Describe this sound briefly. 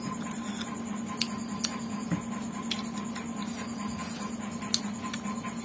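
Eating by hand: fingers mixing rice and curry on a plate, with chewing, making scattered soft clicks and ticks, a few of them sharper, over a steady low hum.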